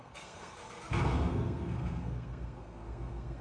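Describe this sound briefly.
Dodge Charger R/T's 5.7-litre Hemi V8 remote-started in a concrete parking garage.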